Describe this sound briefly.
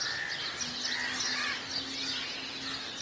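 Many birds chirping and calling without pause, a dense outdoor chorus of short, quick notes.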